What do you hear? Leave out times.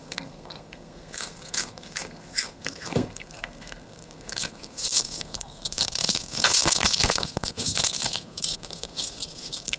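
Crunchy spicy snack chips being bitten and chewed close to the microphone.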